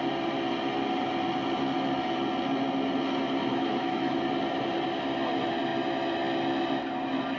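Steady, many-toned aircraft engine drone from the display's soundtrack: recorded B-17 Flying Fortress engines running without let-up.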